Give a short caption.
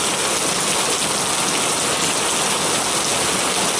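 Heavy rain falling steadily: an even hiss with scattered sharp drop ticks.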